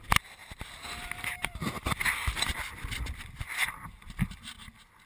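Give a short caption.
A hand bumping and rubbing against a body-worn action camera's housing, with irregular sharp knocks and scraping.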